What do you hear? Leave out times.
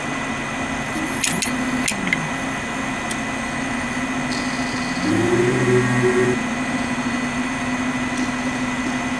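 Spindle motor of an opened Seagate Cheetah 15K.7 hard drive running at speed.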